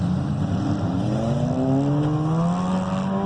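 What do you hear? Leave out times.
Several demolition derby cars' engines revving and running at once, overlapping, their pitch rising and falling with the throttle as they drive about the arena.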